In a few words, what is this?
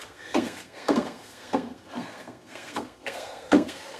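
footsteps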